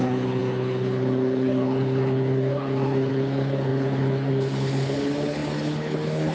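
Portable fire pump engine running hard at high, fairly steady revs, pumping water through the hose lines to the nozzles. A broad hiss joins for about two seconds just past the middle.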